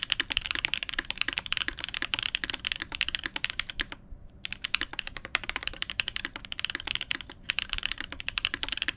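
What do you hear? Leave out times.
Fast continuous typing on a Matrix 8XV2.0 add custom mechanical keyboard with lubed Moyu Black linear switches, a carbon fibre plate and Hammerworks CRP keycaps.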